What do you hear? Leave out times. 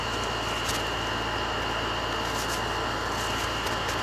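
Steady background hum and hiss with a constant high whine, and a few faint clicks.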